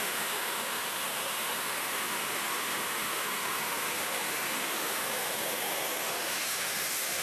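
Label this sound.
cutting torch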